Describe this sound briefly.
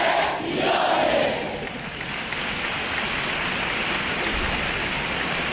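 Audience crowd.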